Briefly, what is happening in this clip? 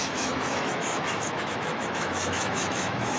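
Chalk rubbing and scratching on a chalkboard in quick back-and-forth strokes as a drawing is shaded in and outlined. The strokes come thick and fast for most of the stretch.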